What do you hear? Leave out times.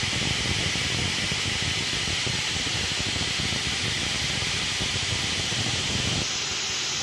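Multi-blade stone saw cutting a granite block: a loud, steady hiss and grind of the blades in the stone.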